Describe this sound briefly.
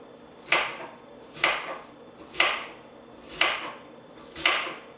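Kitchen knife chopping an onion on a cutting board.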